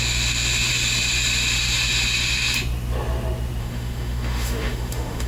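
A long draw of about three seconds on a Horizon Tech Arctic sub-ohm tank: a steady airy hiss of air pulled through the airflow holes past the firing coil. It is a loose draw, loose enough to give a long hit every time.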